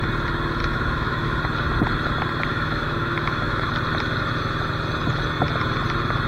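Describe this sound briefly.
Honda Rancher ATV's single-cylinder engine running steadily as it is ridden.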